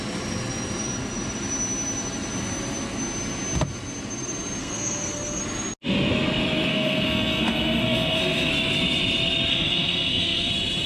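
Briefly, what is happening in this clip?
Helicopter turbine engine starting up: a high whine climbing slowly in pitch over a steady mechanical running sound.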